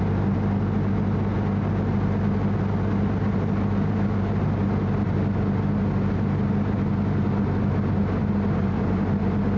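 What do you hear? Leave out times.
Small airplane's engine and propeller droning steadily, heard from inside the cabin on the landing approach.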